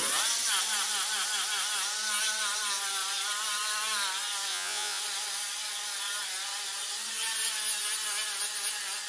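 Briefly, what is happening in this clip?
Air-powered die grinder with a small abrasive disc grinding the metal of an old bench vise: a few knocks.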